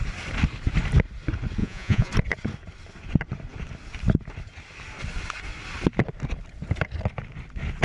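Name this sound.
firefighting gear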